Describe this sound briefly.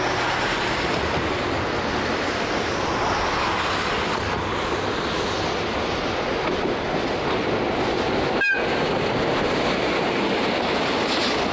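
A JR Freight DD51 diesel locomotive passes at speed with a long train of container wagons.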